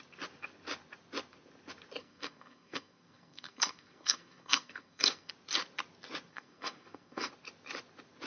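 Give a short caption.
A person chewing and biting food close to the microphone, with crisp crunches and wetter chewing between them.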